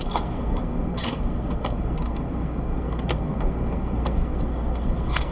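Irregular light metallic clicks and taps as a screwdriver turns the screws that hold the stainless steel coupling guard on a Grundfos CR vertical multistage pump, with the guard shifting against the pump frame as it is handled.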